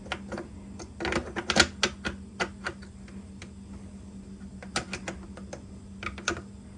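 Irregular small metallic clicks and scrapes of a WASR-22 .22 rifle's bolt and carrier being worked back into the receiver, coming in short clusters.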